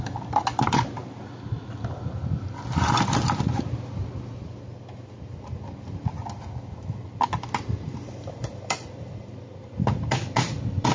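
Scattered light clicks, taps and clatter of hand tools and plastic parts being handled while wiring is fitted into a plastic electric fence energizer case, with a scraping patch about three seconds in and a cluster of sharp clicks near the end.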